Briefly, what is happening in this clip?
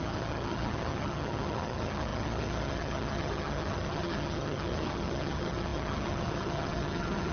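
The Vauxhall Insignia's 2.0 turbo-diesel four-cylinder engine idling steadily: an even low rumble with a hiss over it.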